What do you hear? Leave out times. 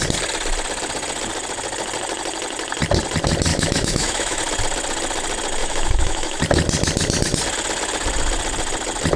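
Philip Duclos 'Odds n Ends' hit-and-miss model engine running, firing in short bursts of rapid exhaust beats separated by quieter spells of coasting. It is running in its cast iron piston rings.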